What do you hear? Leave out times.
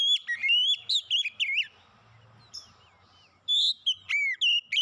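Male oriental magpie-robin singing.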